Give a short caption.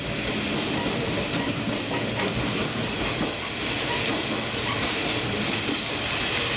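Diesel train running steadily along the track: a continuous rumble of the engine and wheels on the rails, with occasional clacks over rail joints.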